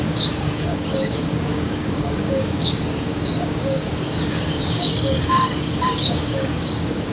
Soundscapes > Nature
Burdocia dawn
Soundscape recorded in the early hours of the morning, from the window of a room on the first floor of a house in the Ferrara countryside, surrounded by a large green park. The recording was made using a ZOOM H1n handheld recorder with a windscreen. Many biophonic sounds can be heard:
pheasants;
doves;
fluttering and flapping sounds;
cuckoos;
crickets;
frogs;
crows and magpies
Other anthropophonic sounds are:
sounds of farm machinery in the background in the distance (mostly, I think, water pump engines extracting water from canals/ditches for irrigating fields);
a sound of a distant plane passing by over our heads;
Processing:
Low pass filter;
gentle denoising (ReaFIR);
volume boost
ambience, ambient, birds, field-recording, freesound20, italy, nature, outdoor, summer